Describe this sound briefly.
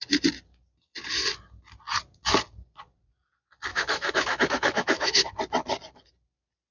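A knife sawing through the crisp, butter-fried crust of a grilled cheese sandwich: raspy scraping strokes in several short separate bouts.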